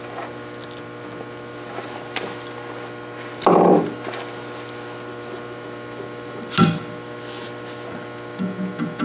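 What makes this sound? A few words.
C-clamp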